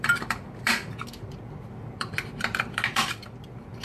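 AA batteries being fitted into the plastic battery compartment of a motion-activated night light: irregular sharp clicks and clacks of battery against plastic and spring contacts, the loudest just under a second in and a quick run of them in the second half.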